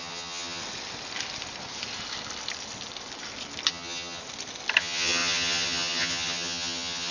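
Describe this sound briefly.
Oak embers crackling and popping under a steady sizzling hiss.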